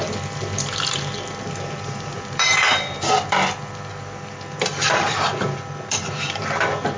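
Kitchen clatter of utensils on a pan, then a plastic spatula stirring and scraping through mutton curry and freshly added water in a non-stick pan. There are a few sharp knocks, loudest a little under halfway through.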